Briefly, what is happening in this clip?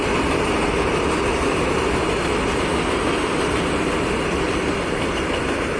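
Loaded freight train of open wagons passing, its wheels rumbling steadily on the rails.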